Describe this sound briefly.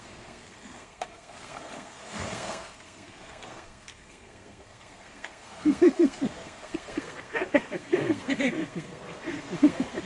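Steady outdoor background noise.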